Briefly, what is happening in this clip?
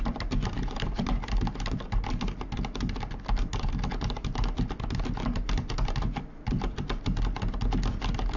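Continuous fast typing on a Filco Majestouch Convertible 2 tenkeyless mechanical keyboard with Cherry MX Silent Red switches and ABS keycaps.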